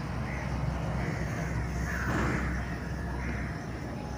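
Crows cawing faintly, about three calls, over a low steady hum.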